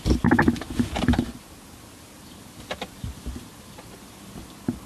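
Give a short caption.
Handling noise from a handheld camera being moved about.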